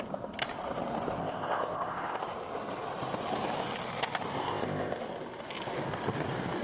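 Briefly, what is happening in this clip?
Skateboard wheels rolling over rough street asphalt, a steady coarse rolling noise, with a few sharp clacks of the board scattered through.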